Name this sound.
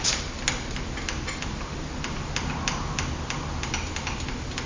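rotary table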